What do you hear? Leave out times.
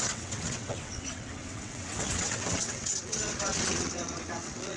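Interior of a moving bus: a steady low engine and road rumble with scattered rattles, while passengers talk.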